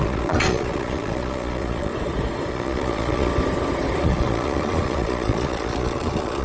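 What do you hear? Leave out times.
Komatsu D375A bulldozer's diesel engine idling steadily.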